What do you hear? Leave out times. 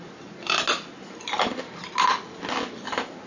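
Close-miked eating: sharp, crisp bites into a brittle treat, one after another.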